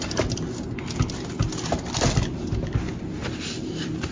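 Spaghetti squash halves being turned over and set down on a foil-lined baking sheet: scattered soft knocks and rustling of the foil, with a few louder knocks a little after two seconds in.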